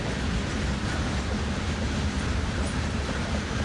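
Loaded covered hopper cars of a freight grain train rolling past, a steady rumble of steel wheels on rail.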